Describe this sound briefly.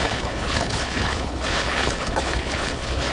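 Footsteps in snow.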